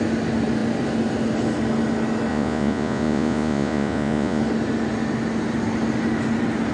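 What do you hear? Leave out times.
Large metal lathe running steadily with a constant hum while a carbide insert takes a facing cut on the shoulder of a big steel shaft.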